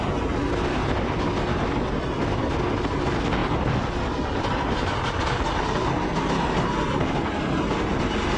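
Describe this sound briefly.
Go-kart engine running steadily under throttle, heard onboard with rattling from the chassis and wind noise as the kart laps the track.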